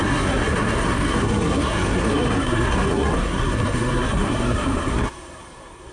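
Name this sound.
road traffic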